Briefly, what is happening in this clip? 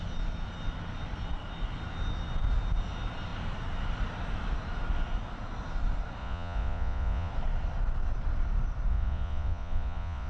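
Dassault Falcon 20F business jet with General Electric CF700 turbofans, running at low power while it taxis on the runway.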